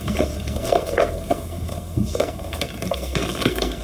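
Rustling and small scattered clicks of a purse being handled as rings are put into it, with one sharper click about a second in.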